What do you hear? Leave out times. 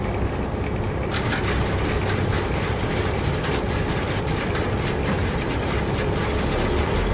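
New Holland 8070 combine harvester running while it cuts wheat.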